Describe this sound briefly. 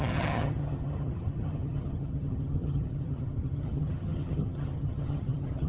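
Freight train of covered wagons rolling past at speed: a steady low rumble of wheels on the rails, with short high-pitched wheel squeals now and then.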